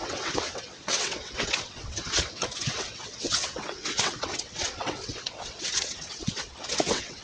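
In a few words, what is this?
footsteps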